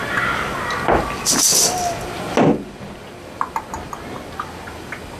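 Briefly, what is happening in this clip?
Small clicks and taps of small instruments and props being handled on a wooden floor.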